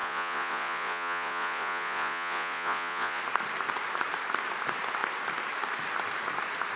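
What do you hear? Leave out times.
Large assembly applauding: many people clapping at once, steady and unbroken.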